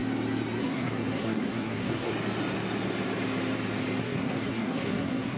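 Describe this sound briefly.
Diesel engine of an SDLG motor grader running steadily under work.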